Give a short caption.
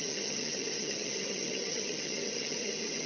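Waterfall, a steady rushing hiss of falling water that stays even throughout.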